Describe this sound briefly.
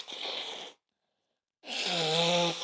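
A person with a head cold.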